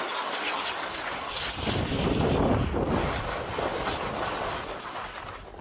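Skis hissing and scraping over packed snow, with wind buffeting the camera's microphone. The low wind rumble grows much stronger about one and a half seconds in as the skier gathers speed.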